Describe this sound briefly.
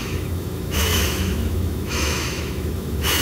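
Loud, rhythmic yoga breathing.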